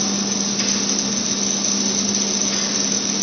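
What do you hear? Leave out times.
CNC plasma cutting machine running: a steady high hiss over a constant low electrical hum.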